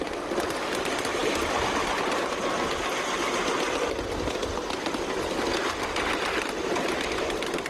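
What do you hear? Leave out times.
Ride-on miniature railway train running steadily along its narrow track: an unbroken rumble of the locomotive and its wheels on the rails.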